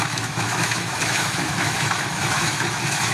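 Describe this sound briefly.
Engine of a portable concrete mixer running steadily, the drum turning and churning wet concrete and gravel.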